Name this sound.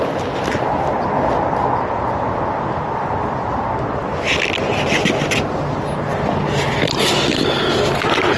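seed packet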